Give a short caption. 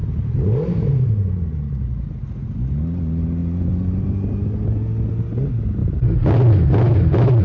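Suzuki Hayabusa's inline-four engine through an aftermarket exhaust, revving up and dropping back several times as the bike rides off and past.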